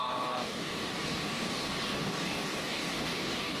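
Steady rushing noise of strong wind and sea surf, even and unbroken.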